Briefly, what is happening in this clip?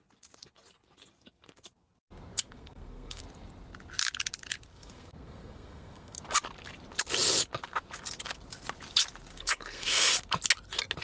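Close-miked human chewing. First come quiet clicks and crunches as a square of chocolate is bitten.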